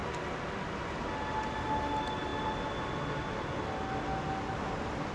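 Steady rushing noise of wind and surf on an open beach, with no distinct single event standing out.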